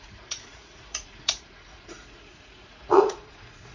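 A few light clinks of metal tongs against a small plate and a saucepan as pats of butter go into the sauce, then one short, louder voice-like sound about three seconds in.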